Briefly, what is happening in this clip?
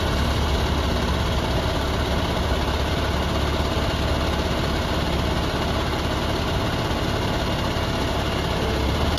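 Peterbilt garbage truck with a New Way Sidewinder automated side-loader running steadily while its hydraulic arm lifts and dumps a trash cart, with a few sharp knocks as the cart is emptied into the hopper.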